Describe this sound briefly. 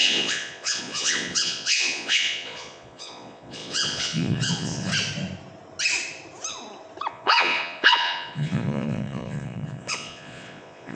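Pomeranian puppies yapping and yipping in rough play: short, high, squeaky barks coming in quick runs, with brief pauses.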